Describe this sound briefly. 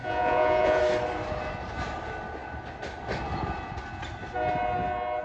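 Freight train's diesel locomotive horn sounding the grade-crossing signal: two long blasts, a short one and a final long one.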